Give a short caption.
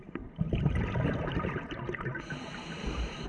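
Scuba divers breathing through their regulators underwater.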